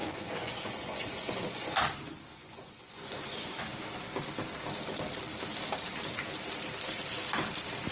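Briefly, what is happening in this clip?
Chopped onion and herbs frying in oil in a nonstick pan.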